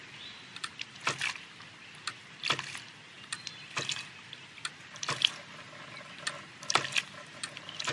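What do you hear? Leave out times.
Half-inch hydraulic ram pump cycling.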